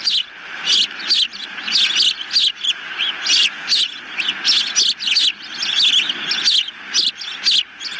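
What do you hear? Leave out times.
Ospreys calling at the nest.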